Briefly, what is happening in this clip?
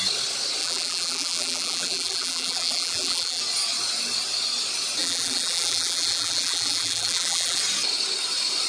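Angle grinder with a wire cup brush scrubbing rust off a steel rectangular tube: a steady, even hiss of spinning wire on metal.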